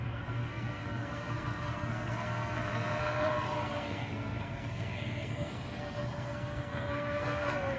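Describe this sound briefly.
Feilun FT012 RC speedboat's brushless motor whining steadily at speed, the pitch wavering slightly.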